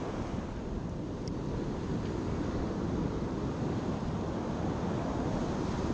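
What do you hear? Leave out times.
Ocean surf breaking and washing up a sandy beach in a steady rush that swells and ebbs, with wind buffeting the microphone.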